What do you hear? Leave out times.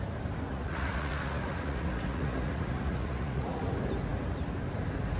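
Steady low rumble of distant city traffic.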